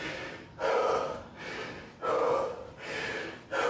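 A man out of breath from hard exercise, breathing heavily in and out through a body-worn microphone: a full breath about every second and a half.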